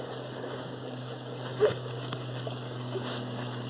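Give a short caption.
Footsteps rustling through dry leaf litter over a steady low hum and the wash of a creek.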